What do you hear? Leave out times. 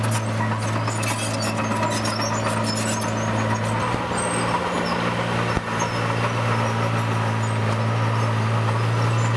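Caterpillar crawler bulldozer's diesel engine running steadily under load.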